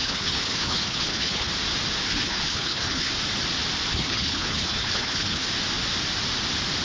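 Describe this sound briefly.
Steady rushing of river water pouring over a low concrete weir into whitewater below.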